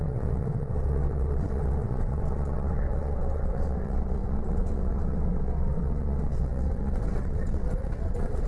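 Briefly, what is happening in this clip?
Cabin noise inside a New Routemaster diesel-electric hybrid bus on the move: a loud, steady low drone of engine and road rumble, with faint tones above it that drift slightly up and down.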